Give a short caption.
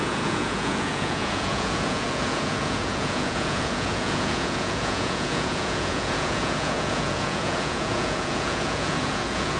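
Inside a B-17G on final approach, its four Wright R-1820 Cyclone radial engines and the rushing airflow make a loud, steady drone.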